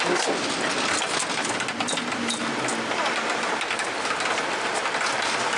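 Street traffic noise, steady, with scattered sharp clicks and knocks.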